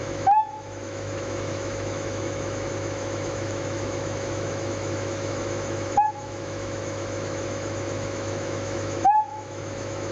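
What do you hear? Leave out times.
Vietnamese mossy frog calling.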